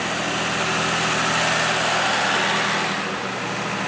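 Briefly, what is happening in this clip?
Diesel farm tractors driving past one after another, their engines running steadily. Each grows louder as it nears and falls away as it passes.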